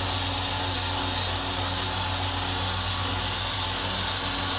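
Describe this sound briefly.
A small engine or motor running steadily: an even low hum with a hiss above it.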